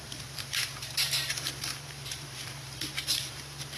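A run of irregular small plastic clicks and taps from handling a Nook Tablet while its microSD card is being swapped. The loudest click comes a little under a second in.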